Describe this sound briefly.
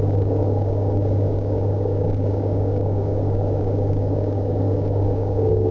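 Aquarium pump running with a steady, loud, low hum and a rougher buzz above it.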